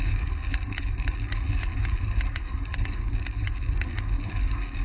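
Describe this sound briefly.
Wind rushing over the microphone of a camera on a track bicycle moving at racing speed: a loud, steady low rumble, with tyre noise from the concrete track and scattered faint clicks.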